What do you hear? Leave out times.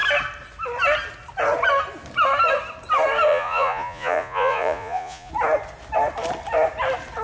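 Petits Bassets Griffons Vendéens baying in full cry as they chase a rabbit: a rapid, nearly unbroken run of short yelping cries from several hounds at once.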